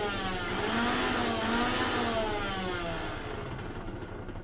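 USHA Microsmart Pro 750 W mixer grinder motor running with a jar fitted, its whine wavering down and up in pitch, then switched off about two and a half seconds in and winding down, the whine falling as the blades coast toward a stop.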